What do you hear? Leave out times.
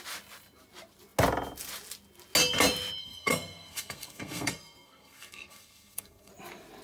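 Metal being handled: several separate knocks and clinks from a steel ATV swingarm and hand tools, some ringing briefly, with quieter gaps between.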